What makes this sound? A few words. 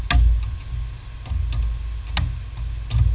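ratchet wrench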